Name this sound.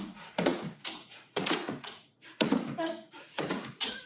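plastic jar, laughter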